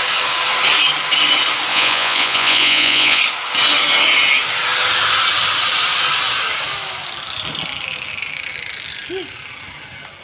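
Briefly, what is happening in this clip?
Corded angle grinder grinding rust off a steel frame, a harsh steady grind over the motor's whine, with a few brief dips as the disc lifts off the metal.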